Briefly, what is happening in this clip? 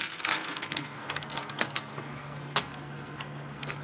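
Handling noise of an electrical starter harness, flexible metal conduit with a plastic connector, being fitted to the back of a power module: scattered small clicks and rattles.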